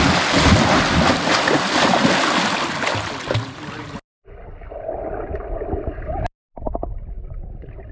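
Loud splashing and rushing water close to the microphone for about four seconds, cut off abruptly; then a duller, muffled gurgling of water, broken by a short gap partway through.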